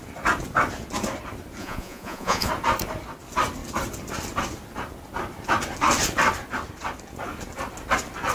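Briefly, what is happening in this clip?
English bull terriers panting hard in quick, uneven breaths while playing and mounting.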